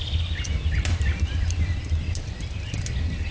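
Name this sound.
campfire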